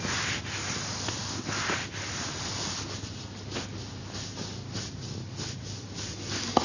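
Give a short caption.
Hands rubbing firmly along a leg through denim jeans during a massage: repeated swishing strokes of palms on the fabric, one after another.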